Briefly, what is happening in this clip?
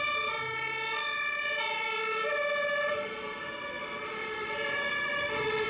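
Two-tone sirens (Martinshorn) of a German fire engine and ambulance on an emergency run, each stepping back and forth between a low and a high note, overlapping each other.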